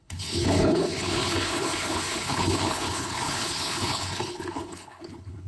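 American Standard commercial toilet flushed by its flush valve: a clack at the very start, then under a second later a sudden loud rush of water through the bowl that holds steady and eases off near the end.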